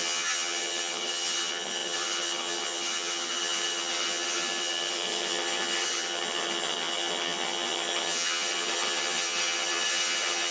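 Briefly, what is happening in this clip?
Power tool machining wood, a steady mechanical whine with cutting noise.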